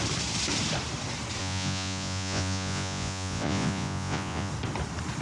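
Fireworks going off: several sharp bangs and pops at uneven intervals over a steady low rumble, the loudest bang a little past the middle.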